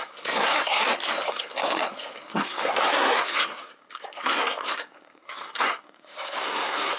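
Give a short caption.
Plastic shipping bag crinkling and rustling as a jersey is pulled out and unwrapped by hand.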